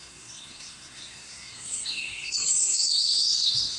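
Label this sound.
bird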